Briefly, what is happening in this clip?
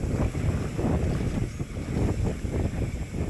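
Wind buffeting the microphone over the constant rattle and rumble of a mountain bike rolling fast down a rough dirt trail.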